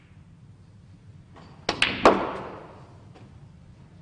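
A snooker shot: three sharp clicks of cue and balls in quick succession, about two seconds in, as a red is potted. The last click is the loudest and rings briefly. A fainter click follows about a second later.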